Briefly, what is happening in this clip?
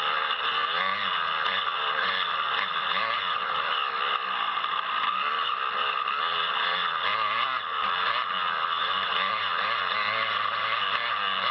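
Motocross dirt bike engines running and revving, several overlapping at once, their pitch rising and falling continually in a steady, loud drone.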